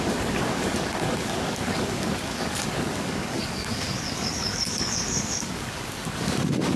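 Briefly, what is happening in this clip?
Wood fire crackling under fish grilling on a bamboo rack, with a steady hiss and scattered sharp pops.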